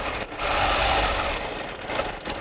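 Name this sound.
quilting machine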